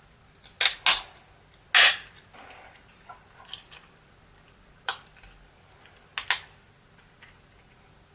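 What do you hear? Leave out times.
Scattered sharp clicks and taps of small plastic phone-shell parts being handled and snapped together.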